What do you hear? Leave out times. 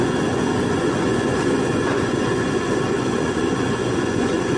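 Steady low rushing noise with a few light clicks and knocks scattered through it.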